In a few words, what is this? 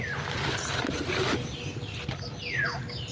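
animal call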